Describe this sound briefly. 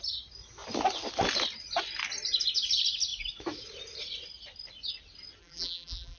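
White Leghorn hens flapping their wings in short bursts, with steady rapid high chirping in the background.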